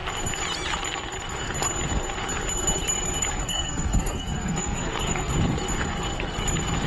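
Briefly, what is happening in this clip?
Gravel bike on 700x40C Panaracer GravelKing X1 tyres rolling over loose gravel, with a constant crunch and rattle of small stones and frame jolts, and rumble from wind on the mic.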